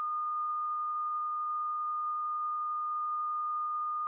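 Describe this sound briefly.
Steady line-up test tone played with SMPTE colour bars on a videotape leader: one pure, unwavering pitch, the reference tone for setting audio levels.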